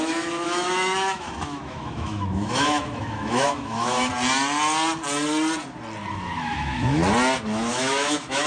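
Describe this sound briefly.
BMW E36 with a swapped S54 3.2-litre straight-six drifting, the engine revving up and dropping back over and over as it holds the slide, with the tyres squealing.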